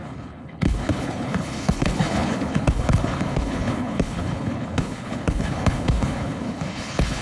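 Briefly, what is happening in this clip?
Aerial fireworks launching and bursting in rapid succession.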